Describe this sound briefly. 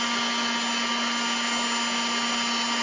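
Fein oscillating multi-tool running at constant speed, a steady high buzz.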